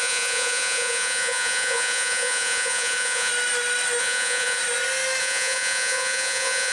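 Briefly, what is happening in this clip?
Dremel rotary tool with a sanding drum running at high speed against EVA foam, grinding a soft rounded edge: a steady high-pitched whine over a sanding hiss.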